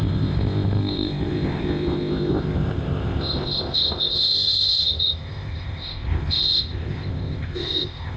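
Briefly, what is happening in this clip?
Honda X-Blade's single-cylinder engine running while riding, a steady low drone.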